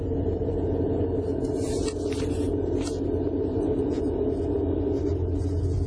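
A steady low rumbling drone, with a few faint short hisses or clicks about two to three seconds in.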